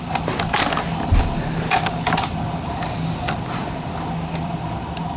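Several light clicks and taps in the first half, the loudest about a second in, with one soft low thump, over a faint steady hum.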